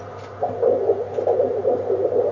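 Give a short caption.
Amateur radio transceiver's receive audio as the tuning knob is turned across the band.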